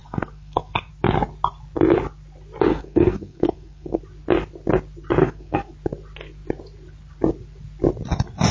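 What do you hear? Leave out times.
Close-miked chewing of a hard, dry block of edible chalk.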